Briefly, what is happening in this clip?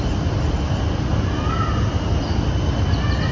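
Steady low room noise, such as air-conditioning, with faint distant voices and a few light high ticks.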